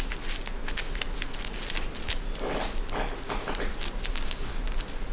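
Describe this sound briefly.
Raccoon chewing a hard-shelled insect, a dense run of sharp crackling crunches as the shell breaks.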